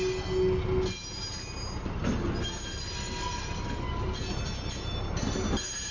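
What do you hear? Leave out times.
Train of empty wagons hauled by a British Rail Class 03 diesel shunter.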